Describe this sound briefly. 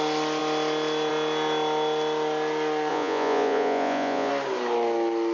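Portable fire pump engine running hard at high revs while it pumps water out through the attack hoses. Its pitch steps up and down several times as the load changes.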